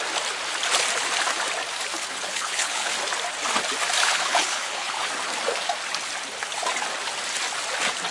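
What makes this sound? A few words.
water lapping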